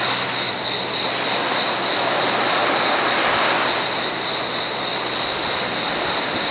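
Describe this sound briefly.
Mediterranean surf washing over rocks and sand, with a steady high cicada buzz.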